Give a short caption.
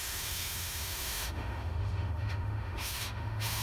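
Oxy-fuel cutting torch cutting steel on the truck frame.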